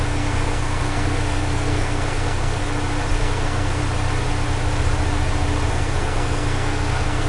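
Steady low hum with one held tone over a faint hiss, like a motor or appliance running in a small room.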